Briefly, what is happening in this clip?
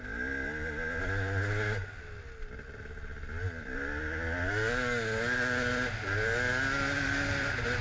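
Dirt bike engine under way, its pitch rising and falling several times as the throttle is opened and closed.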